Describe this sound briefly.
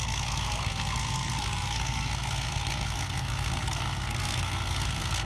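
A car's burnout.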